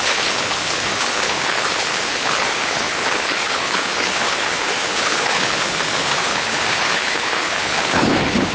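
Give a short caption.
Heavy rain pouring steadily onto grass and pavement, heard as a dense, constant hiss.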